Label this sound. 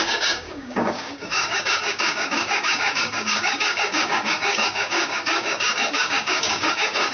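hand tool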